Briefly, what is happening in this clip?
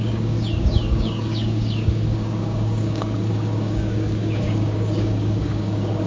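A motor running steadily with a low, even hum.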